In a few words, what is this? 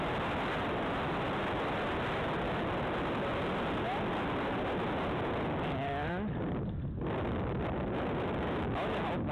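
wind noise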